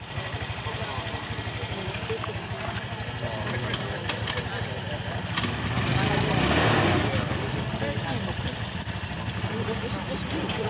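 A vehicle engine running steadily with a fast low pulsing, growing louder about halfway through and then easing, under the talk of people nearby. Two short sharp knocks come about three-quarters of the way in.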